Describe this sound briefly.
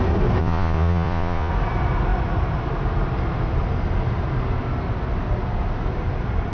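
Street traffic noise.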